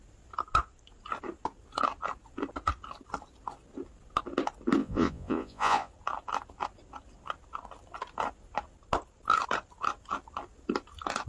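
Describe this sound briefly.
Close-miked biting and chewing of a lump of Novy Oskol chalk.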